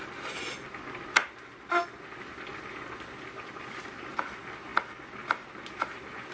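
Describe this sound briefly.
Water boiling in a pan, over a low steady hum.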